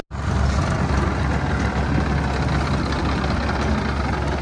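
Diesel engines of farm machinery, a tractor and a combine harvester, running steadily at idle-like speed. The sound cuts out briefly just after the start.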